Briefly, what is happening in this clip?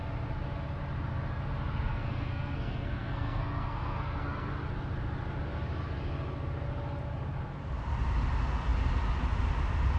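Norfolk Southern diesel freight locomotive hauling autorack cars, its engine droning steadily.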